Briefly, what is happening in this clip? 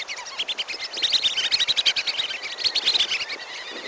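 Wandering whistling ducks calling as a flock: a dense, continuous chorus of overlapping high whistles and twitters, played as a lure call.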